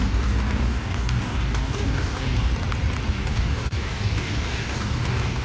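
Steady rain falling, with many faint ticks of single drops over an even hiss and a low rumble underneath.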